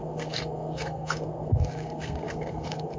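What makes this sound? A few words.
slime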